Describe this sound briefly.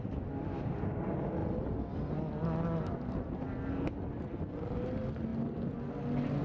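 Peugeot 206 rally car's four-cylinder petrol engine revving hard through the gears.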